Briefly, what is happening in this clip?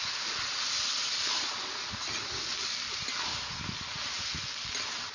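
Cabbage and potato curry sizzling in a wide metal pan while a spatula stirs and scrapes through it, with sharp clicks of the spatula against the pan now and then.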